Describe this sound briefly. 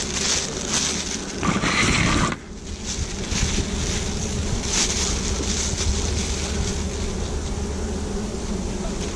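Swarm of wild honeybees buzzing steadily around their comb as it is smoked and cut, with wind on the microphone.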